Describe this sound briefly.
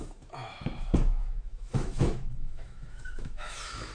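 Plastic shrink wrap and packing tape on a cardboard shipping case being slit and torn open, crinkling, with the cardboard flaps scraping and knocking a few times as the box is opened.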